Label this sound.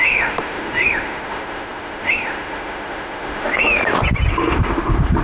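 pouring water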